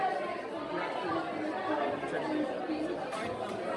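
Speech over the chatter of many voices in a busy room.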